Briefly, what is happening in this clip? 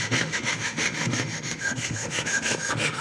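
Jeweler's saw cutting through thin engraved metal sheet, piercing out the background of the design: rapid up-and-down rasping strokes.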